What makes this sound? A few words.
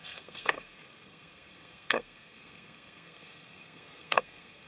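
click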